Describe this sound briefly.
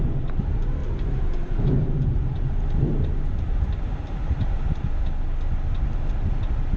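Heavy rigid truck's diesel engine running, heard from inside the cab, with a steady low rumble.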